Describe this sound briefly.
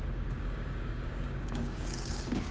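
Steady low drone of a car interior while driving in the rain, with the windshield wipers sweeping.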